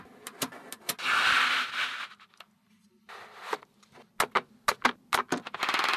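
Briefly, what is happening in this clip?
Small neodymium magnet balls being handled: many sharp clicks as they snap together, with rustling and scraping stretches as rows of them are pressed and slid across foam board.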